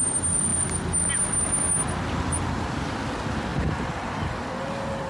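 A small SUV driving off across a parking lot, with road traffic around it, heard as a steady low rumble; a bump from the handheld phone comes about four seconds in.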